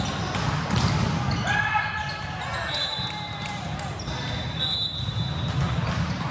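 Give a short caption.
Indoor volleyball play in a large echoing hall: balls struck and bouncing on the court amid players' voices and calls from several courts, with a few short high squeaks.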